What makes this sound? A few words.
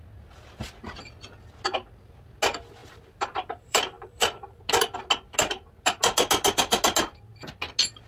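gas torch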